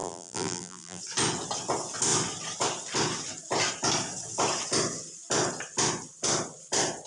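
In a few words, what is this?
spatula and wok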